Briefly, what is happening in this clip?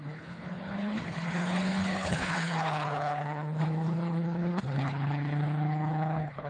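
Mitsubishi Lancer WRC rally car's turbocharged four-cylinder engine running hard at speed. The pitch rises as it builds to full throttle.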